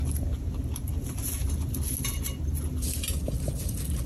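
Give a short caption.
Guinea pigs eating hay from a ceramic plate: faint, irregular crunching and crackling of dry hay stalks as they chew and pull at the pile, with small clinks against the plate.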